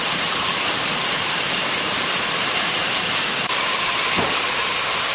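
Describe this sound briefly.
Large horizontal band sawmill running with its blade spinning free ahead of the cut: a steady hissing whir.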